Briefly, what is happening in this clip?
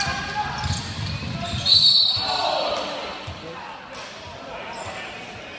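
Basketball game in a sports hall: the ball bouncing on the wooden court amid players' and spectators' voices.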